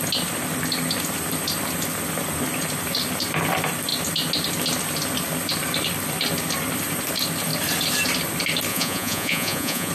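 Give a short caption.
Tempe deep-frying in oil in a wok: a quiet sizzle with scattered pops and crackles.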